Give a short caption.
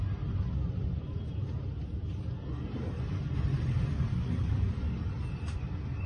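Strong typhoon wind blowing: a steady low rumble that swells and eases.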